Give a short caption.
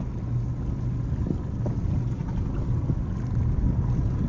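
Boat engine running steadily with a low hum, with wind noise on the microphone.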